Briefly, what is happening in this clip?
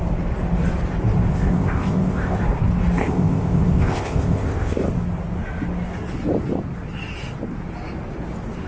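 Street traffic.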